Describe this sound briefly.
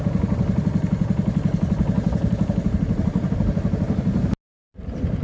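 Motorboat engine running steadily at cruising speed, a low, even drone.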